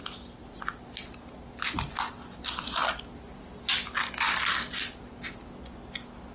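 Crackling of a torn blueberry muffin's crisp crust and rustling of its paper baking cup as it is handled, in irregular bursts, with a soft knock about two seconds in.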